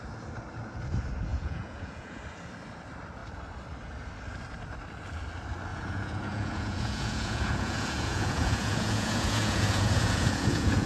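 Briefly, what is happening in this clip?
Outboard motor on an inflatable dinghy running at speed. It grows louder as the boat comes close and passes, with hissing spray from the hull and wake.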